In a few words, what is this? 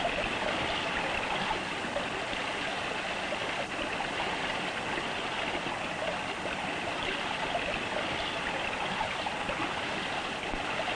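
running water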